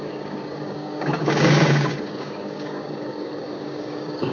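Sewing machine stitching through non-woven bag fabric in two short bursts, one about a second in and another starting near the end, over a steady hum between them.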